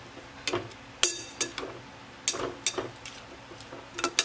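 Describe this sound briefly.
Metal spoon stirring pork and sauce in an aluminium pot, knocking and scraping against the pot's sides in irregular clinks, about a dozen, over a faint steady hum.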